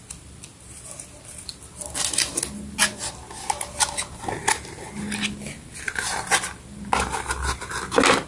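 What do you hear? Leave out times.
Cardboard and paper packaging being opened by hand: intermittent tearing, rustling and crinkling, broken by a few sharp snaps and clicks, with short quiet gaps between.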